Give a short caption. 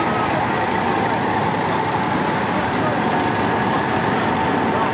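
Engines of tracked military vehicles, self-propelled guns, running steadily as they move slowly past in a column, with a faint drawn-out whine above the engine noise.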